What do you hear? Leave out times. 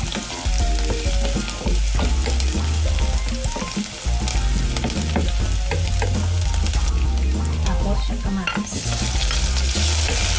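Onion, garlic and tomato sizzling in hot oil in a stainless steel pan, stirred with a wooden spatula that clicks and scrapes against the pan.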